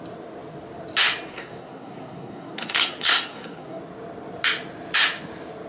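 Dry-fire trigger clicks from an unloaded CZ P10 C striker-fired pistol fitted with an aftermarket trigger, worked to show its break and short reset: one sharp click, then two close pairs of clicks. The break is described as really crisp.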